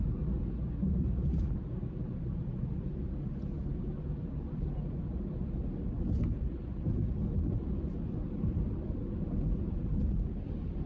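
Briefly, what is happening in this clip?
Road noise inside a moving car's cabin: a steady low rumble of tyres and engine at highway speed, with a few short sharp knocks.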